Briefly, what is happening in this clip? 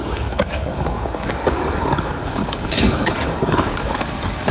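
Skateboards rolling over a concrete skatepark with a steady low rumble of the wheels, broken by about six sharp clacks of boards striking the ground, spaced irregularly.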